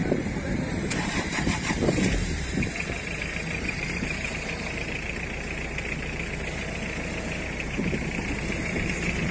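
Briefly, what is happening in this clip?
A motor vehicle's engine running nearby.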